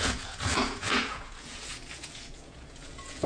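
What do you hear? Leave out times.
Chef's knife slicing a wedge of raw cabbage into thin shreds on a cutting board.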